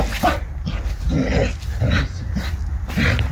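Two dogs playing roughly at close range: short, irregular dog noises.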